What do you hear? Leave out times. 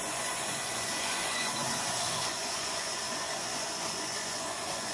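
Large sawmill band saw running, its blade ripping lengthwise through a log with a loud, steady hiss over a steady motor hum.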